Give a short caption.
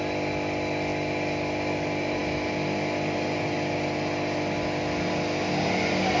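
Steady electric hum of an aquarium air pump driving the tank's bottle filter.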